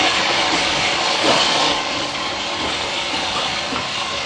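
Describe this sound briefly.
Steam train passing close by.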